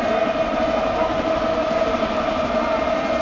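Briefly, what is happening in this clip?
A long, steady horn-like tone held without a break, over a noisy background.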